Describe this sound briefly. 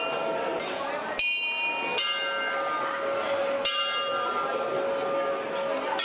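Temple bells being rung, about five irregular strikes of bells of different pitch, each ringing on and fading, over the chatter of a crowd.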